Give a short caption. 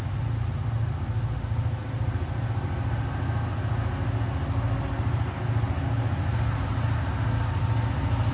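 Diesel locomotive engine running as it approaches, still out of sight: a low pulsing rumble that grows gradually louder.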